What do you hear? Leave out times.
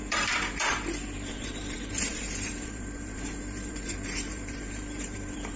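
Aluminium foil crinkling and a wheel cutter clicking as a sheet of dried mango leather is peeled off the foil and cut on it: scattered short crackles.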